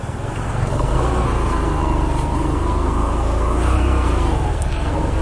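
Motorcycle engine running under load, its pitch wavering up and down a little, over a steady low rumble.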